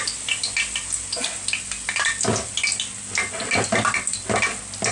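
Utensils clinking and scraping against a frying pan, with oil sizzling as potato pancakes shallow-fry. The clinks come irregularly, several a second.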